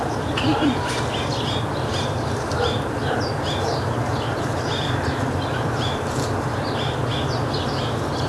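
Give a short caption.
Small birds chirping in short, quick, irregular notes over a steady low hum.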